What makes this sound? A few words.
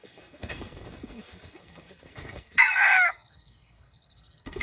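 rooster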